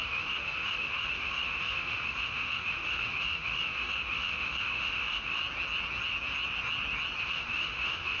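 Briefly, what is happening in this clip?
A chorus of many frogs calling together, a dense, steady, rapidly pulsing high-pitched trill with no breaks.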